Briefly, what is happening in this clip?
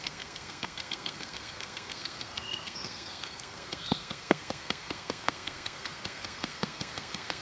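A wooden stick ramming a 50-50 sand-and-clay molding mix into a stick-built flask frame, packing the mold.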